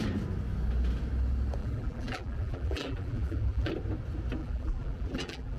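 Rooftop AC condensing unit running, its Copeland scroll compressor and condenser fans giving a steady low rumble. Scattered clicks and knocks of handling are heard over it.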